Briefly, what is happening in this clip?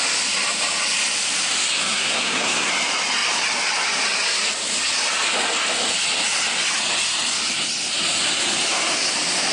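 High-pressure washer jet spraying water onto a car's bodywork and wheel: a steady, loud hiss of spray.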